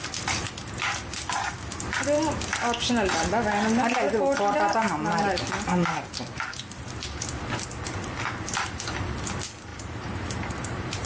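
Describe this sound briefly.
Raw peanuts frying in a little sesame and coconut oil in a ceramic-coated pan, sizzling, while a spatula stirs them with many light scrapes and taps against the pan.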